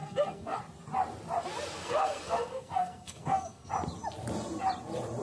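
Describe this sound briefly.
Dogs barking, short barks in quick, irregular succession.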